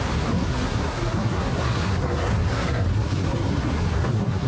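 Steady wind noise on the microphone over the wash of sea surf.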